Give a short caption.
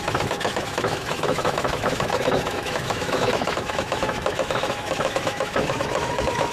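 Battery-electric golf cart driving: a faint steady motor whine under continual rattling and clicking from the cart.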